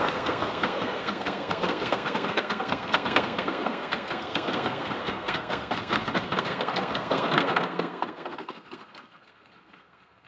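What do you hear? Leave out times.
Steam-hauled heritage train passing close by, its wheels clicking rapidly over the rail joints.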